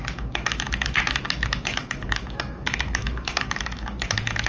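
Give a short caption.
Continuous typing on a Tofu65 mechanical keyboard fitted with Krytox-lubed Gateron Ink Black V2 linear switches, a polycarbonate plate and ePBT keycaps. The keystrokes come in a dense stream, broken by a few short pauses.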